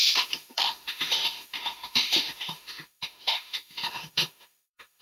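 Typing on a computer keyboard: an uneven run of light key clicks, with a sharper click right at the start.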